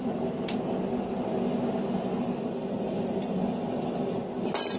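A few light metallic clinks of blacksmith tools on a steel anvil over a steady hum. Near the end comes one loud, sharp hammer blow on a dapping punch set on the red-hot bar, deepening a depression in it.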